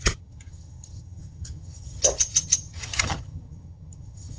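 Kia car's engine running, heard as a steady low hum inside the cabin, with a few sharp clicks, a quick run of them about two seconds in, and a short louder noise just after.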